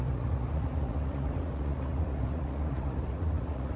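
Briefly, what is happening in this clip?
Volvo B7TL double-decker bus running under way, heard from inside the upper deck: a steady low engine drone. A few brief knocks and rattles from the body come through at intervals.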